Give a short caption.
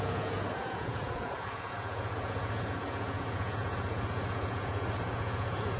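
Wooden canal tour boat's engine running under way.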